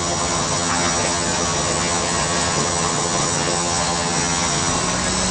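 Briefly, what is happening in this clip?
Quadcopter motors and propellers buzzing in flight, the pitch wavering up and down as the motors speed up and slow down to hold it steady.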